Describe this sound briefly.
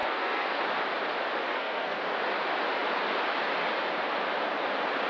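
Ocean surf washing in as a steady rushing hiss that rises and falls only slightly.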